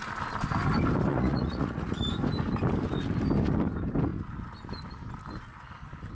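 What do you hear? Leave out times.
Donkey-drawn cart moving over a gravel track.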